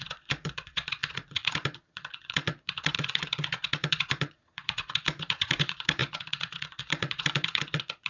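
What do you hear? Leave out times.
Continuous fast typing on a GMMK Pro mechanical keyboard with PBT keycaps, its switches still unlubed. A dense run of key clacks with a few short pauses.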